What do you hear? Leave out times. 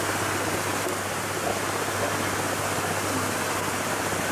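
River water rushing steadily over shallow rocky rapids.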